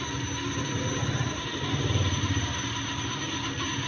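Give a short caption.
Small 12-volt brushed DC motor running steadily, a continuous whirring hum with steady high-pitched tones. One of its carbon brushes has been replaced with a homemade thin metal strip.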